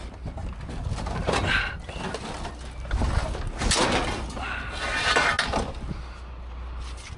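Scrap metal bars being handled in a dumpster, knocking and clanking against other metal in irregular clatters, with a steady low rumble underneath.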